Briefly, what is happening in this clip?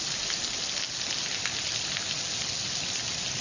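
Heavy rain pouring onto a flooded street, a steady dense hiss.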